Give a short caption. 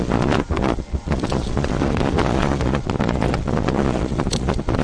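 Wind buffeting the camera's microphone: a loud, continuous rumble broken by frequent irregular gusts.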